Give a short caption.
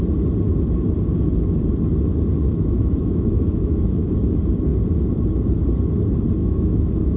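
Cabin noise in a Boeing 737-800 taxiing onto the runway: its CFM56 engines at taxi power make a steady low rumble with a faint steady whine.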